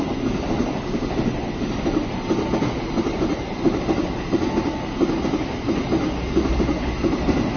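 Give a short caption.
A container freight train runs through at speed.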